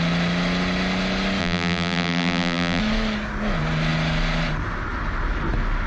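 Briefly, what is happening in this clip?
Exhaust of a BMW E91 diesel straight-six with a downpipe, a straight pipe in place of the front muffler and a stock rear muffler, heard at the tailpipe.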